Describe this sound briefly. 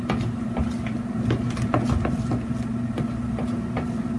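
Gloved hands mixing and squeezing a thick bread batter in a mixing bowl: irregular soft clicks and squelches. A steady low hum runs underneath.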